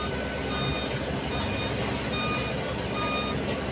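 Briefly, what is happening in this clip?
Diesel engine of an asphalt paver running steadily.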